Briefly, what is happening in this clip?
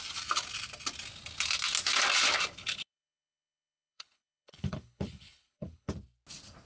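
Scissors cutting through a sheet of paper.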